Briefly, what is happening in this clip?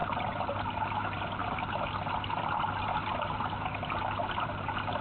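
Small stone garden fountain trickling steadily, water splashing down into a shallow dish.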